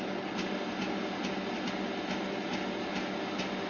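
Bosch stand mixer running steadily, its motor humming as it mixes cookie dough, with a light regular tick about twice a second.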